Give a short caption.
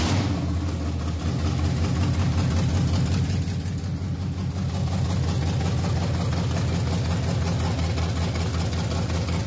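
Freshly installed Chevrolet V8 with a four-barrel carburettor, running loud and raw through open headers with no exhaust fitted.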